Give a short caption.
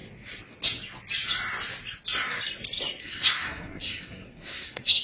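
Animal calls.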